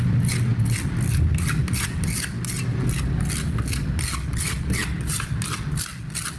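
A scraper dragged rapidly back and forth over a lead-acid battery plate grid, spreading lead paste into it, about four scratchy strokes a second. A steady low machine hum runs underneath.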